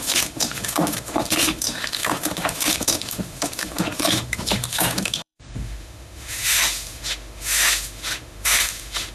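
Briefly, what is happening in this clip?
Hands squishing and kneading slime, a dense run of clicks and crackles. First comes a brown slime studded with small white beads.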